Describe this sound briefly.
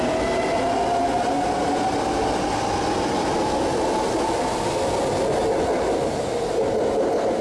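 BART train pulling out of the station.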